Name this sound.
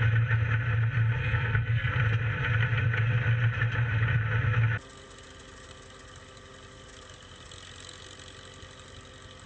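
farm machinery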